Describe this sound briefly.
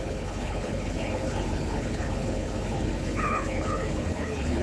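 A steady engine drone.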